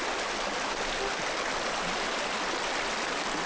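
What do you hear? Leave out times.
Shallow, rocky mountain stream running steadily beneath a log footbridge, an even rush of water over stones.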